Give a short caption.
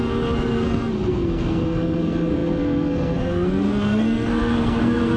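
Snowmobile engine running under throttle.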